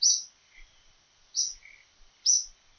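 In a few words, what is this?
bird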